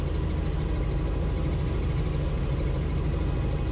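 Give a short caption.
Helicopter engine and rotor noise heard from inside the cabin in flight: a loud, steady drone that holds even throughout.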